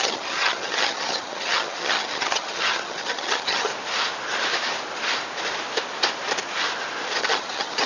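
Knife blade shaving thin curls off a pine stick to make a feather stick: a faint, even run of short scraping strokes, about two to three a second.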